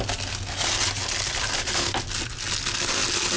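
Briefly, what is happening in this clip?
Thin packaging wrap crinkling and rustling as it is handled and pulled off a small replacement DC motor.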